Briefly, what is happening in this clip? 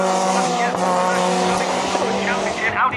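Rallycross car engines revving hard as the cars race round the circuit, their notes rising and falling with throttle and gear changes, several overlapping.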